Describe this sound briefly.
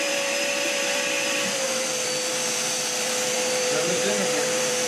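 Upright vacuum cleaner running steadily through its hose, used to suck a girl's hair together into a ponytail.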